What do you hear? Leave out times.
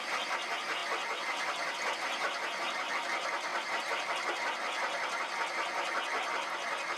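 Valve-guide cutting tool spinning in a Serdi head machine, cutting the new guide and cast-iron guide boss of a Pontiac 455 cylinder head at the same time: a steady metal-cutting noise with a fast, even chatter.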